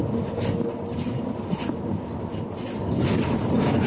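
Cabin noise inside a moving city bus: the engine and tyre-on-road noise run steadily, with irregular rattles and bumps throughout.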